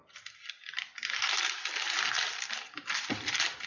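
Paper rustling and crinkling in several bursts as an envelope is taken out and handled, starting about a second in.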